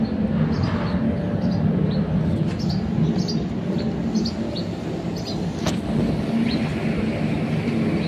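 Steady low machinery hum in a ship dry dock, with scattered short high chirps over it and one sharp click about two-thirds of the way through.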